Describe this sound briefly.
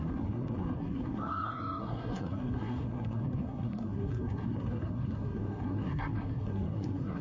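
Steady low rumble of a car heard from inside the cabin, road and engine noise, with a few short high-pitched voice sounds from a child now and then.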